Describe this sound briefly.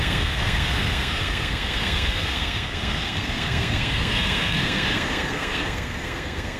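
Steady wind rushing and buffeting over the microphone of a camera mounted on the outside of a moving car at road speed, with a deep rumble underneath.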